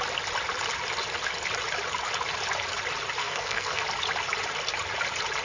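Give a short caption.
Mountain stream running steadily with a fine trickling, its water flowing through an opening in partly melted ice.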